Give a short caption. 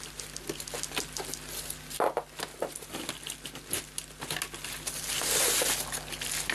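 Handling noise as a metal-backed LCD panel is fitted into a TV's plastic bezel on bubble wrap.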